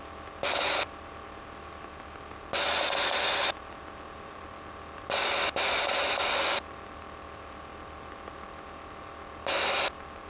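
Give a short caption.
Cockpit intercom and radio feed of an RV-9A light aircraft.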